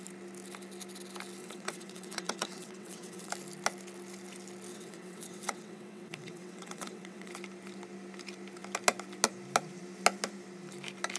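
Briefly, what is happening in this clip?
Thin plastic bag crinkling and clear plastic tub being handled while dough is covered and worked.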